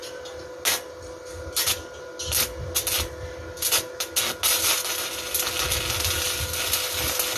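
Electric arc welding of steel rebar onto a steel pipe: the arc crackling and sizzling in short spurts during the first half, then running steadily from about halfway and stopping shortly before the end.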